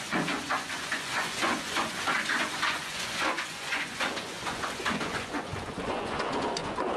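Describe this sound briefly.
Heavy hail pelting down: a dense hiss of hailstones hitting the ground, with many sharp cracks of single stones striking hard surfaces.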